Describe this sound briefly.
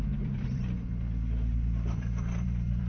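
Turbocharged Toyota 1JZ straight-six in a 1936 Morris 8, heard from inside the cabin while driving.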